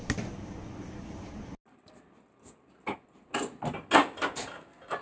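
Key and metal door latch being worked to unlock a door: a run of sharp clicks and rattles, loudest about three and a half seconds in.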